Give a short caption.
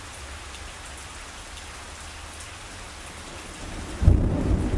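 Steady rain falling.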